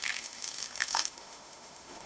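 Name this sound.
mixing bowl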